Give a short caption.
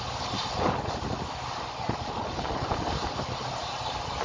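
Train running on the track, a steady rumble of wheels on rail with clickety-clack, heard from an open coach window.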